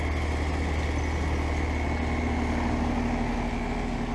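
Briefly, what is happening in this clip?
A 2015 Payne 3.5-ton heat pump outdoor unit coming out of a defrost cycle: the compressor hums steadily.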